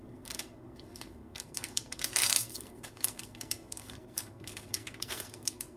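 Trading cards and their packaging being handled: a run of small crinkles and clicks, with one louder crinkling rustle about two seconds in.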